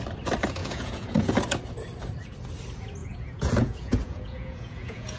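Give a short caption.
Small cardboard boxes and packaged items being picked up, turned over and set down on a cardboard box: scattered taps and knocks, a few of them sharp and louder, over low steady background noise.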